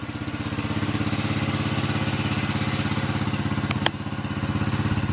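Italika FT125 motorcycle's 125 cc single-cylinder four-stroke engine idling steadily with an even, fast beat, growing louder near the end, with one sharp click about four seconds in.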